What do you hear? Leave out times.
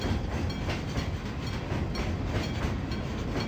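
Limestone hopper wagons (Hoki) of a freight train rolling past at a level crossing, a steady rumble with wheels clattering over rail joints. An electric-gong crossing bell rings steadily over it.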